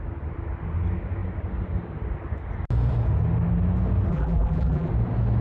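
Outdoor ambience dominated by the steady low hum of a motor vehicle's engine running. It breaks off abruptly about two and a half seconds in and comes back louder.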